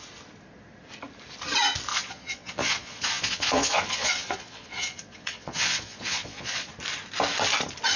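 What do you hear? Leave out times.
A chef's knife cutting through an onion and its dry, papery skin onto an end-grain wooden cutting board, with the crackle of the skin being cracked and peeled away.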